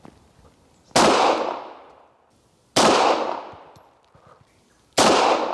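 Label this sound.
pistol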